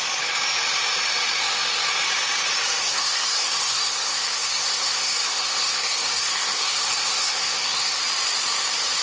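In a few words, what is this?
electric motor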